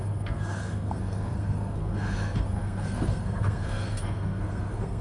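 Great Pyrenees dog panting, with soft breaths about once a second, over the steady low hum of an elevator car rising.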